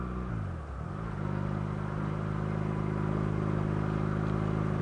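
Motorcycle engine running while riding. Its revs dip about half a second in, climb back a second later, then hold steady.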